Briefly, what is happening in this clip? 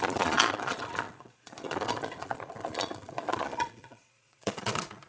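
Chunks of raw pumpkin being tipped into an aluminium pressure cooker, clattering and thudding against the pot in two long pours.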